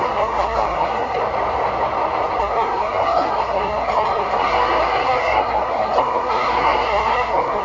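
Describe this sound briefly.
Model diesel locomotive sound running steadily as the BNSF train moves slowly.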